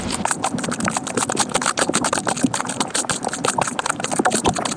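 Small wavelets lapping and ticking against the inflatable paddleboard's nose: faint, rapid, irregular clicking and pattering, several ticks a second.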